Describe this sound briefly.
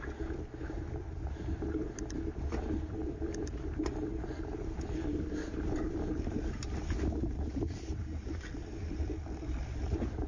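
Mountain bike riding a dirt forest trail: wind buffeting the camera microphone over the rumble of knobby tyres and small rattles from the bike.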